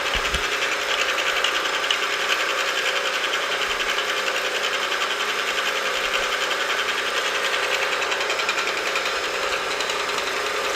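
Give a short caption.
Milling machine running steadily, its ball end mill cutting a half-hole into the edge of a metal bar with an even mechanical whir.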